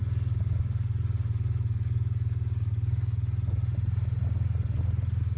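John Deere Gator 625i side-by-side's engine running at a steady speed under way, a loud, even low drone with a rapid pulse and some rattle.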